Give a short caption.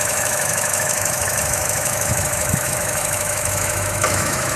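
Vauxhall Mokka X 1.4 turbo petrol four-cylinder engine idling with the bonnet open, a steady, even tick-over that sounds healthy.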